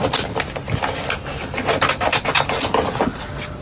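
A gift-wrapped package being opened by hand: its wrapping crinkling and tearing in a quick, irregular run of sharp crackles.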